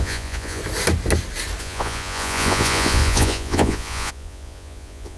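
Clicks, knocks and rustling inside an SUV's cabin as the overhead dome lights are switched off by hand. About four seconds in the sound drops abruptly to a low hush.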